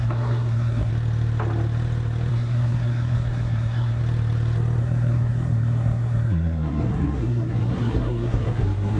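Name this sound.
car engine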